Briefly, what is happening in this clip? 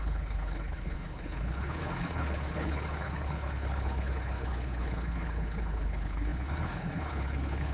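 Farm tractor's diesel engine running steadily under heavy load as it tows a laden trailer through soft mud.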